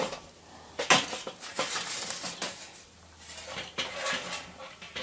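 Glowing coconut charcoal cubes being tipped out of a metal chimney starter into a kettle grill: a few sharp clattering knocks of coals against metal, with lighter rattling between.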